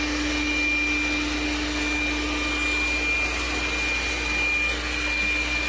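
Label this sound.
robot vacuum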